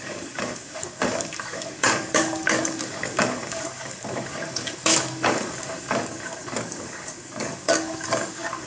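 A metal spoon scraping and clinking against a steel pan at irregular moments while stirring cashew nuts frying in it, over a faint sizzle.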